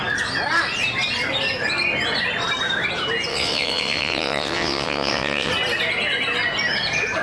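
White-rumped shama singing a fast, varied stream of whistles, trills and chattering notes, with other birds singing over it so that the calls overlap without a break.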